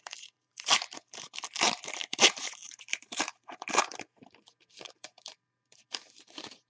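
A football trading-card pack being torn open by hand: a dense run of sharp, irregular crinkling and ripping of the wrapper, loudest in the first half, then sparser, fainter crackles as the cards are drawn out.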